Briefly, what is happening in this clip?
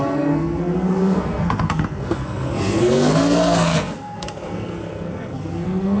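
Supercars accelerating hard past one after another. Each engine revs up in a rising pitch that drops back at each gear change.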